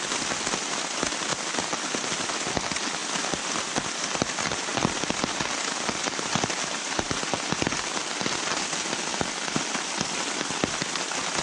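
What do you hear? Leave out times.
Heavy rain falling steadily on the forest and pattering on the tarp overhead, a dense, even hiss of countless drops.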